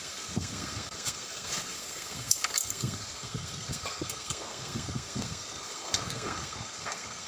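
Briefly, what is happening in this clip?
Scattered clicks and light knocks of a steel exhaust pipe section being handled, over a steady workshop hum with a faint high tone.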